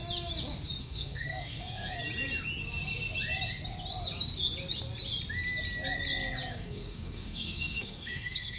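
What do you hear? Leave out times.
Many caged oriental white-eyes (pleci) singing at once in competition: a dense, continuous, fast high twittering.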